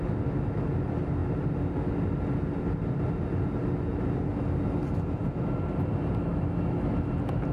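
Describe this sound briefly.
Cabin noise of an Airbus A320-family jet airliner in flight: the steady drone of the engines and rushing air, with a constant hum and a fainter high whine running through it.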